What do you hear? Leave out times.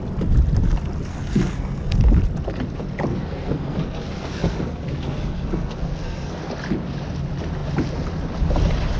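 A small motorboat's engine running at a steady low hum, with water slapping and knocking against the hull and wind buffeting the microphone.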